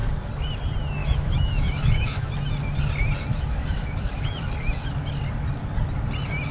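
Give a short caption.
Ambient outdoor soundscape: many birds calling in short chirps over a steady low rumble.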